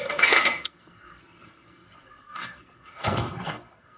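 Ceramic plates and dishes knocking and scraping on a wooden table in short bursts, the loudest at the start and another near the end.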